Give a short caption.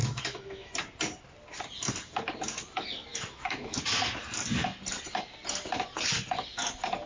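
Small socket ratchet wrench clicking in quick runs, stroke after stroke, as the mounting bolts of a motorcycle radiator guard are tightened.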